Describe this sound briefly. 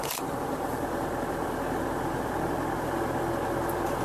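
Steady road and engine noise of a car cruising on a highway, with a constant hum.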